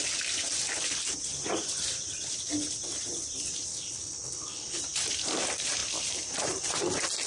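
Water from a garden hose spraying and spattering onto a tractor's wheels and bodywork as it is rinsed down. The spray goes quieter from about a second in and picks up again about five seconds in.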